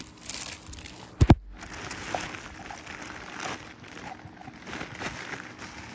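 Clear plastic packaging bag around a ceiling fan motor crinkling and rustling as it is handled. A single loud thump about a second in.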